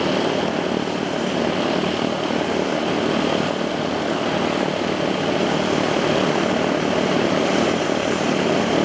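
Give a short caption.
C-17 Globemaster III's four turbofan engines running steadily at ground idle, a loud continuous jet whine and rush, while cargo vehicles are driven off the open ramp in an engines-running offload.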